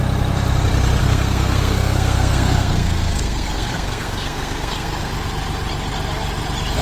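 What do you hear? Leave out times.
John Deere 5050D tractor's three-cylinder diesel engine running steadily under load as it pulls a tine cultivator through wet soil. The sound dips and swells a few times as the tractor moves past.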